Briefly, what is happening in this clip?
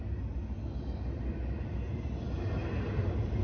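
Norfolk Southern freight train rolling through a grade crossing.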